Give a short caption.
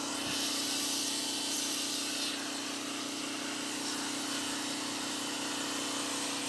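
Pressure washer running steadily: a constant motor hum under the hiss of its water jet spraying into a radiator core to wash out dust.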